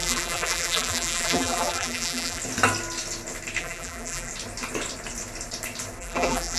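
Rohu fish pieces sizzling in hot oil in a kadai while a steel spatula lifts them out one by one. A steady sizzle, with about six sharp clicks of the spatula against the pan and plate.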